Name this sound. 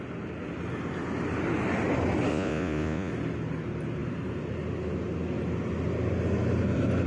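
motor vehicle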